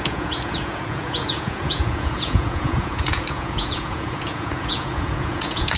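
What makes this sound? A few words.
bird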